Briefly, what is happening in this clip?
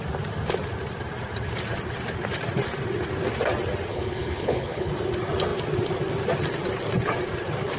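Ride noise picked up by cameras on a Coker Monster Cruiser bicycle with 36-inch tires: steady rolling noise with frequent small clicks and rattles from the bike.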